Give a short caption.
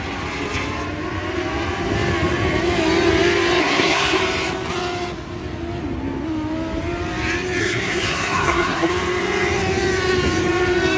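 Lightning sprint cars' motorcycle engines racing on a dirt oval, several high-revving engines at once, their pitch rising and falling through the turns.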